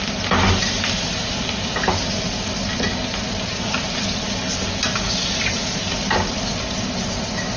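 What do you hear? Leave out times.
Steak frying in butter in a cast-iron skillet, a steady sizzle, with a few sharp clinks of metal utensils against the pan while it is basted.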